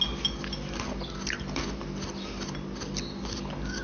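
Close-miked eating of watermelon: soft chewing and biting, with a few sharp clicks, most of them in the first two seconds, over a faint steady hum.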